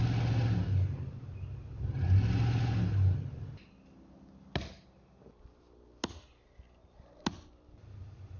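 Ford pickup truck engine revving twice as it strains on a strap hooked to a tree stump that won't budge, then easing off. After that come three sharp axe chops into the stump's roots, about a second and a half apart.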